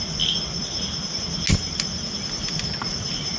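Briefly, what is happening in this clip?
Steady high-pitched insect chorus, a constant trill that runs on unbroken.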